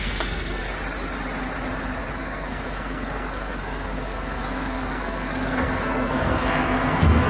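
MAN TGL 8.180's four-cylinder diesel engine idling steadily, with a steady hum that grows louder near the end. There is a sharp click just after the start and a heavy thump near the end.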